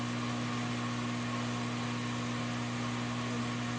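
A steady machine hum, a motor running at one unchanging pitch under an even hiss.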